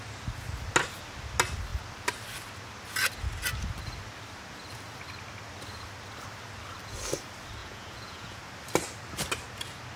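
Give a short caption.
Spades chopping into lawn turf and soil, cutting a trench: scattered sharp cuts and scrapes at irregular intervals, over a low steady hum.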